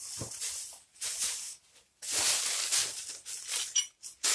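Rustling and crinkling of a white plastic bag being handled to wrap a horseshoe, in several bursts, the longest about halfway through.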